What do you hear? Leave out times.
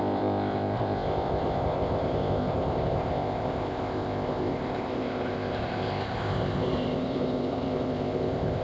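Yamaha SS motorcycle engine running at a fairly steady cruising speed while being ridden, its note drifting only slightly up and down, over road and air noise.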